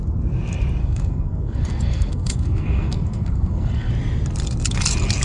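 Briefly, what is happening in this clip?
Low steady rumble of surf and wind on the microphone, with scattered small metallic clicks and jingles.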